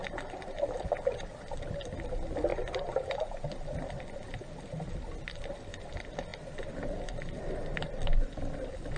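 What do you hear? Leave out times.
Underwater ambience picked up by a submerged camera.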